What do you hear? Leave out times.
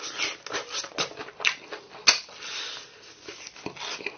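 A person biting into and chewing crispy fried chicken, a dense run of crunches from the breaded crust.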